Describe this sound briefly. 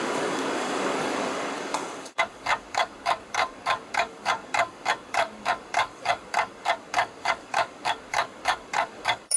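A steady hiss.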